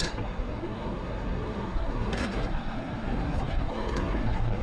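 A few light metallic clicks of needle-nose pliers working a C-clip off a manual transmission part, over a steady low rumble.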